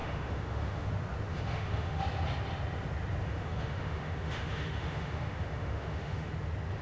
Berlin, C/O Photogallery, courtyard - ambience of the courtyard
Berlin, Germany, 15 August, 12:12